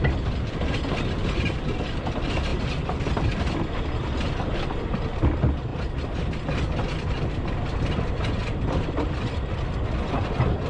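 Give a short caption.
Narrow-gauge Talyllyn Railway train running steadily, its wheels rumbling and clattering over the rails without a break.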